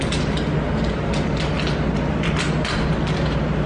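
Scattered light clicks and creaks from wooden snap mouse traps being handled and set by hand: the wire staple and spring-loaded bar being worked, with small taps of the trap bases on the table.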